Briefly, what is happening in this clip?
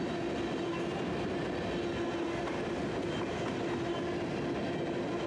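Covered hopper cars of a freight train rolling past: steady clatter and rumble of steel wheels on the rails, with a steady humming tone running through it.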